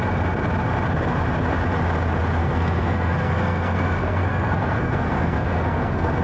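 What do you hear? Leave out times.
Kawasaki Z H2's supercharged inline-four engine running at low, steady revs while riding, with wind noise on the microphone.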